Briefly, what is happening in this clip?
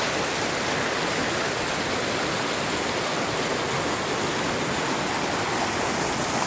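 Fast river water rushing over rocks in rapids, a steady loud rush with no change.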